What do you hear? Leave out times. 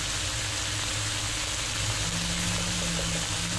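Chopped vegetables with onion and garlic sizzling as they fry in hot oil in a pan, stirred with a perforated metal spatula.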